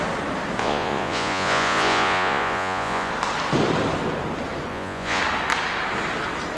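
Ice hockey play in a rink: skates scraping over a steady arena hubbub, with about half a dozen sharp knocks and thuds of sticks, puck and boards scattered through it.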